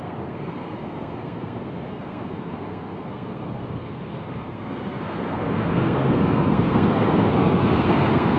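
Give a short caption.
Ocean surf breaking and washing up a sandy beach.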